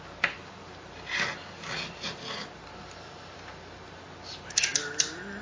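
LCD monitor power-supply board being slid and turned around on a wooden workbench, scraping and rubbing against the wood, with a click about half a second in. A few sharp clicks follow near the end as the multimeter probes are handled.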